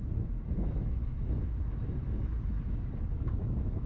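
Jeep Grand Cherokee WJ engine running at low speed as it crawls over a rock slab, with wind rumbling on the microphone.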